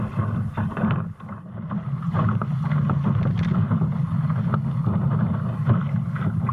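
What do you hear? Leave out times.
Wind buffeting the microphone over the rush of water along the hull of a Fulcrum Rocket sailing dinghy moving through choppy water. Steady.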